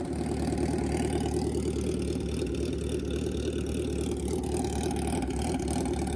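Kawasaki ZX-14 drag bike's inline-four engine idling steadily.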